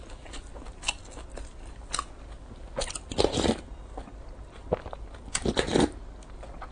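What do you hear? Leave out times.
Close-up eating sounds: biting and chewing a crispy fried pancake, wet mouth noises throughout.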